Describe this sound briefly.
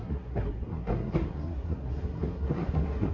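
Tobu 10080/10050-series electric commuter train running on the rails, heard from inside the carriage: a steady low rumble with irregular clacks of the wheels over rail joints and points.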